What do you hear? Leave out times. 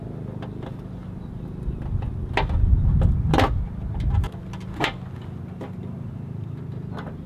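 Irregular sharp clicks and taps of a Vespa LX's trim beading being worked off the metal legshield edge by hand, over a steady low hum.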